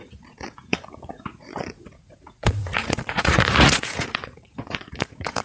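Horse hooves on a rocky dirt trail: irregular clopping and crunching steps at a walk. About three seconds in, a louder burst of noise lasts about a second and a half.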